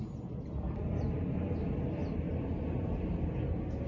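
Outdoor ambience: a steady low rumble with several short, high bird chirps scattered through it.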